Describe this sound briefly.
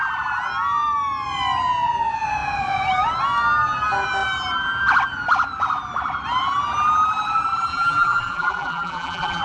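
Several police sirens sounding at once from a passing convoy, overlapping wails rising and falling, with a fast yelp under them.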